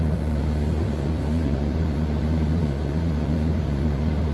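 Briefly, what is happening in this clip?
Steady low mechanical hum that holds level throughout, with no rhythm or change.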